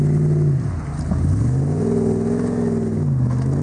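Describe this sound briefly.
Range Rover P38's engine revving hard under load as it pulls through deep mud, the revs rising and falling again and again.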